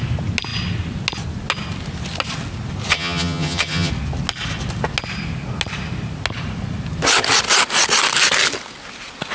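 A wooden stake being driven into the ground with a hatchet: a steady run of sharp wooden knocks, about three every two seconds. Near the end, a burst of quick strokes from a hand pruning saw cutting through a log.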